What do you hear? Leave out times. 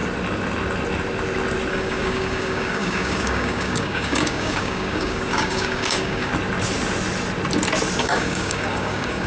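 Handling of an industrial sewing machine before it runs.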